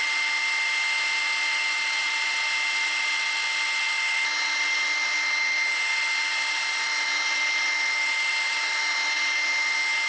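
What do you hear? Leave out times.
The 1.7 kW, 18,000 rpm spindle of a CNC router running a steady high whine while its 10 mm cutter mills a PVC block, with a continuous hiss of the cut.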